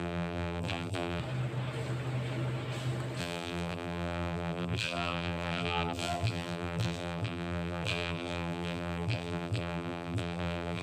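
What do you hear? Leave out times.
Metal spoon scraping and clinking against a metal wok in short, scattered bursts while a cornstarch-thickened sauce is stirred, over a steady low hum.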